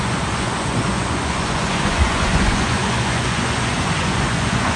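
Shallow forest stream running over rocks: a steady rushing hiss.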